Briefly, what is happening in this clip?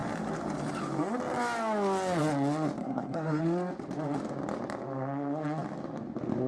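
Rally car engines revving hard through a tight turn, their pitch repeatedly rising and falling as they brake, shift and accelerate.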